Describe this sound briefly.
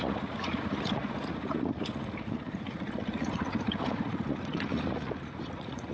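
KTM EXC-F 500 single-cylinder four-stroke enduro bike riding a rough off-road lane, its engine noise mixed with a steady rush and frequent knocks and rattles throughout.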